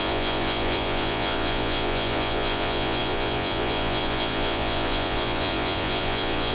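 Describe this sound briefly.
Atlas metal lathe running steadily under power with a steady high whine.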